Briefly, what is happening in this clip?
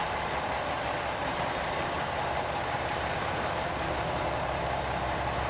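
JR Shikoku 2000-series diesel railcar standing at a platform with its diesel engines idling, a steady mechanical hum.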